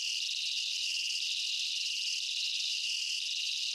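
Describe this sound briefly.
Insect chorus.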